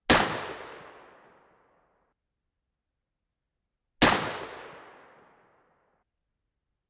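Two shots from an AR-15 in .223 with a 20-inch White Oak Armament Predator barrel, about four seconds apart. Each is a sharp crack followed by an echo that trails off over about a second and a half.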